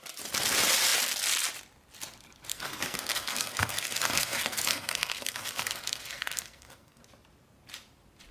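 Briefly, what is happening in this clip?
Thin white paper wrapping being crumpled and torn by hand, in bursts of crinkling with short pauses between.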